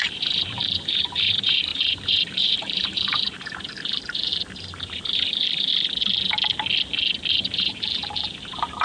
Maryhill Locks, Glasgow, UK - The Forth & Clyde Canal 004: Corixidae (water boatmen)
Recorded with a pair of Aquarian Audio H2a hydrophones – socially distanced at 2m in stereo. Left & right channel hydrophones at varying depths under the canal jetty. Recorded with a Sound Devices MixPre-3